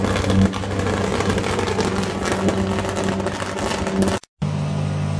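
Sustained high-voltage arc at a substation: loud, dense crackling over a steady low electrical buzz. It breaks off about four seconds in and gives way to a different steady low hum.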